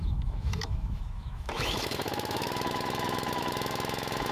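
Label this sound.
lawn mower engine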